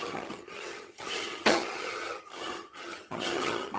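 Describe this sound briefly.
A man breathing hard and gasping through rapid burpees, with short forceful breaths in quick succession. Thumps on the floor mat come in among the breaths.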